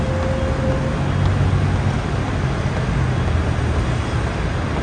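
City road traffic: cars driving past on a multi-lane street, a steady rush of tyres and engines with a low hum.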